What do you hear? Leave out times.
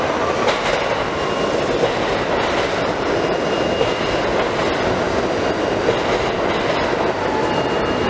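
New York City subway train running along the track through an underground station, wheels clattering over the rail joints, with a few brief faint high squeals.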